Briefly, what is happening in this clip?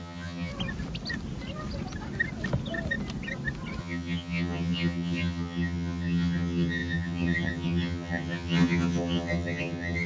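Quail chicks peeping steadily with many short, high chirps, with a few sharp taps in between.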